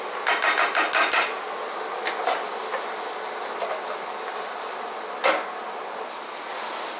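A stirring utensil clinking against a saucepan in a quick run of about eight strikes, then a few lighter taps, over a steady sizzle of habanero peppers and onion frying in oil. One louder knock about five and a half seconds in.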